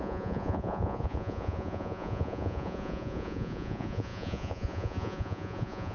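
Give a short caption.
Heavy wind buffeting the microphone from a moving motorcycle, with small motorbike engines running underneath in a steady drone.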